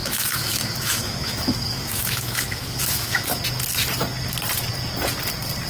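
Scattered crinkles and taps of a banana leaf being handled and folded into a stopper for a bamboo cooking tube, over a steady high insect drone.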